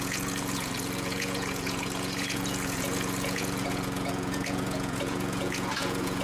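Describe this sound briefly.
Small electric motor of a miniature toy machine running with a steady hum, with liquid splashing and trickling and occasional light clicks over it.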